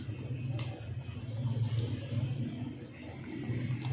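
Steady low machine hum, with a couple of short clicks in the first second.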